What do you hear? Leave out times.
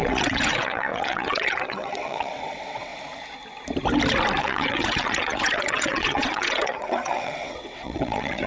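Scuba diver breathing through a regulator underwater.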